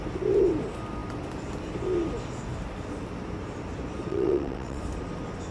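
Feral pigeons cooing: three short, low coos about two seconds apart, over steady low background noise.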